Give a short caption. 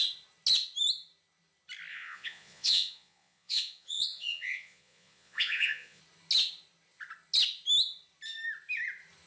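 Oriental magpie-robin (kacer) singing loudly: a rapid run of short, sharp whistled notes and falling whistles separated by brief pauses.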